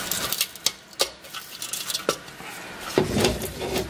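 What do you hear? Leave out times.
A thin metal tool scraping and picking at rust and crusted dirt inside a corroded steel M35 helmet shell: a quick, irregular run of scratches and small metallic clicks.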